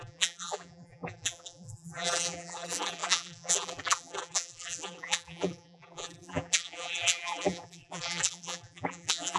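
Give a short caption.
Close-miked eating: biting and chewing of cooked long beans and lai xaak mustard greens with rice, a dense run of quick mouth clicks and smacks.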